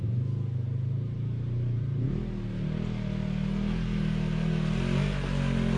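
Engines of an ATV and a side-by-side UTV working at low throttle as they crawl over rock ledges. The engine note steps up and down with the throttle and grows louder about two seconds in.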